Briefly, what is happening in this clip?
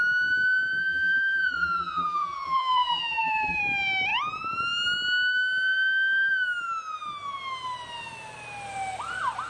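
Fire engine sirens on an emergency response.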